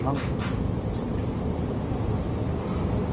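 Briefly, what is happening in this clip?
Steady low hum of background room noise.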